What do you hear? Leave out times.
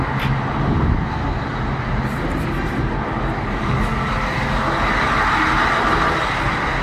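Diesel engine of a CAT 775F off-highway dump truck running steadily at idle.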